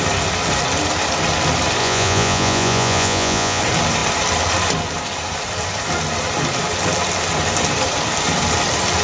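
Soya chunks and spice paste frying in a pan, a steady sizzling hiss over a low hum. The hiss softens for a moment about four and a half seconds in.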